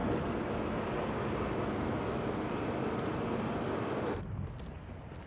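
Steady noise of a fishing boat at sea, its engine running under wind and water noise. About three-quarters of the way through it drops suddenly to a quieter sea-and-wind sound.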